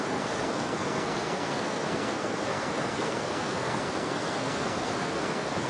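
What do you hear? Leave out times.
The Lütschine, a glacial meltwater river, rushing white over boulders through a narrow rock gorge. It makes a loud, steady rush of water with no let-up.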